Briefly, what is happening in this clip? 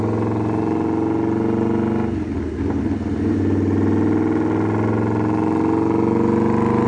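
Indian motorcycle's V-twin engine running hard on a roller dynamometer.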